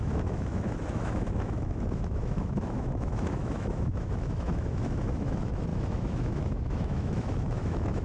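Wind buffeting a motorcycle-mounted camera's microphone at riding speed, over the low rumble of a 2017 Harley-Davidson Street Glide Special's V-twin. The noise cuts in suddenly right at the start, then stays steady.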